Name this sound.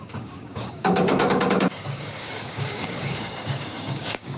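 power tool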